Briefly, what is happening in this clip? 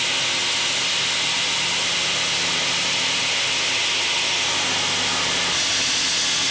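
Belt grinder running with a loud, steady hiss as a wooden knife-handle block is ground against the abrasive belt.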